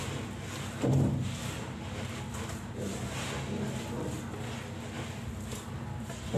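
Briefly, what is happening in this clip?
Hand mixing and kneading bread dough in a glazed clay bowl.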